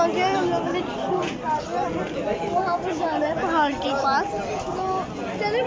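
Chatter of a crowd: many voices talking over one another, none standing out clearly.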